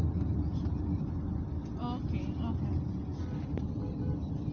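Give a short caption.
Steady low road and engine rumble heard from inside a car cabin.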